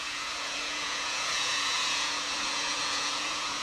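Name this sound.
hair dryer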